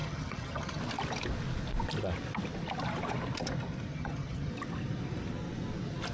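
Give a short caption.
Steady low rumble of water and wind around a small boat, with scattered knocks and clatters.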